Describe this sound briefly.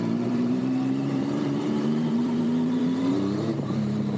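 Triumph Tiger 1050 Sport's inline three-cylinder engine breathing through an SC-Project SC1-R titanium muffler, riding and accelerating hard. Its pitch climbs steeply, drops back and climbs again several times, as it revs up and shifts.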